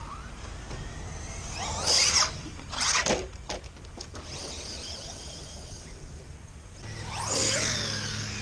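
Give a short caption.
Radio-controlled truck's motor whining up and down in pitch as it is driven hard past the ground, in three bursts, with a few sharp knocks in between.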